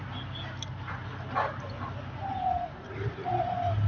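A bird calling faintly: short, level notes repeating about once a second in the second half, over a low background hum.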